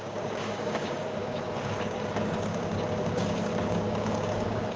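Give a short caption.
Cummins diesel engine of a Peterbilt semi truck running steadily at low speed, heard from inside the cab.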